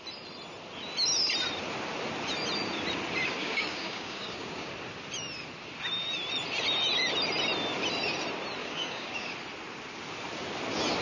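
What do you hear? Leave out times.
Birds chirping and calling in short clusters over a rushing surf noise that slowly swells and fades.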